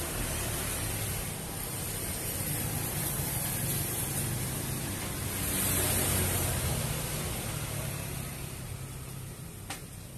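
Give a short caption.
Motor vehicles passing by: a low engine hum throughout, with several swells of engine and road noise that rise and fall.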